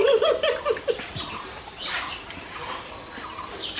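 A short, pulsed burst of stifled laughter through a mouthful of food, about a second long at the start, then only faint sounds.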